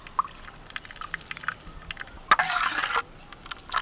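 Papaya juice trickling and splashing in a steel bowl as lime juice is pressed in and the juice is stirred. Light clicks and taps throughout, with a louder splashy rush about two and a half seconds in.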